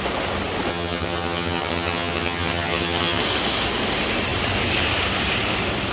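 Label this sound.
rain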